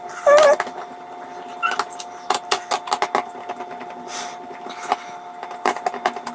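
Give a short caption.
Irregular light clicks and taps of small screws and a screwdriver being handled against the plastic bottom edge of an all-in-one PC's opened display assembly, over a faint steady hum.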